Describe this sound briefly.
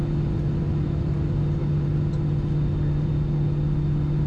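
Cabin noise of an Airbus A319 standing on the ground with its engines at idle.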